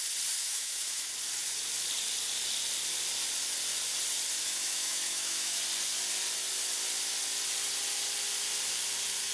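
Compressed air hissing from an air blow gun into a homemade Tesla turbine of stacked thin stainless-steel discs, with a whine that starts about two seconds in and rises steadily in pitch as the disc pack spins up to high speed.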